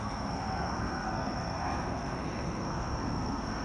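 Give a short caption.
Outdoor ambience of insects droning steadily at a high pitch.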